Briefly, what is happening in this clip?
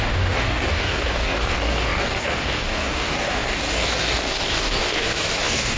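Rain falling on a wet street, an even patter over a steady low rumble.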